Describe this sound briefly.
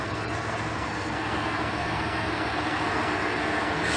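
BNSF diesel-electric freight locomotives running past, their engine drone giving way to the steady rumble of tank cars rolling on the rails.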